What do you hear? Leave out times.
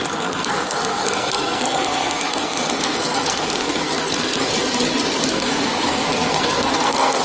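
Bachmann N scale Percy model locomotive hauling a long goods train: a steady running whirr with scattered light clicks from the wheels on the track.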